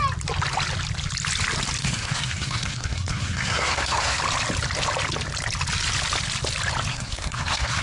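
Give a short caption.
Wet mud and shallow water sloshing and trickling as metal bowls scoop through a muddy pond bed.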